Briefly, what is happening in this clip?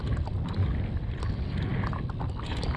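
Wind buffeting an action camera's microphone on a fast mountain-bike descent, a heavy, steady low rumble. Through it run frequent sharp clicks and rattles from the enduro bike on the rough trail.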